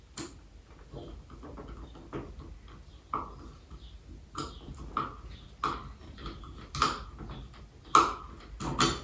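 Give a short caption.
Irregular small clicks, taps and scrapes of a screwdriver and metal fittings as a chandelier's metal ceiling canopy is screwed up to the ceiling.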